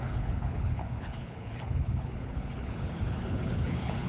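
A car driving past, a steady low rumble of engine and tyres, with wind on the microphone.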